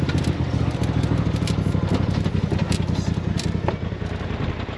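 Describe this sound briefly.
Polaris RZR side-by-side running under way on a dirt trail, heard from inside the open cab: a steady engine drone with many scattered clicks and rattles.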